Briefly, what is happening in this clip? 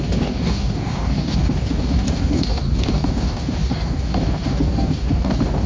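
Inside the cab of a 4x4 truck driving slowly over rough, bumpy ground: a steady low engine and road rumble with constant irregular knocks and rattles as the truck jolts.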